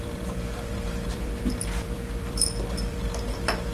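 A few faint, scattered clicks and taps as a screw and mounting cap are handled and a screwdriver is set against them at a doorframe, over a steady low hum.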